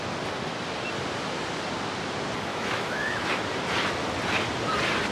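Steady rush of ocean surf breaking on the beach, mixed with wind. From about two and a half seconds in, a series of short, sharp sounds about twice a second rides over it.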